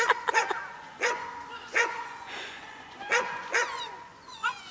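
Small dog barking repeatedly in short, sharp barks, with a few high falling yelps near the end.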